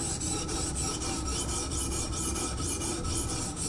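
Low-grit sharpening stone on a TSPROF K03 guided sharpener's arm rasping back and forth along the edge of a Bulat steel hunting knife in quick, even strokes, grinding a 20-degree-per-side bevel.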